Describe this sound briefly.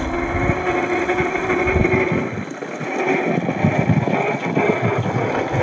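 Electric RC scale crawler driving on a rough trail: its motor and gearbox whine rises and falls with the throttle, over crunching and crackling of the tires on dirt and rocks.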